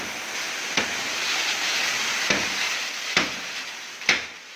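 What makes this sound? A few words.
knocking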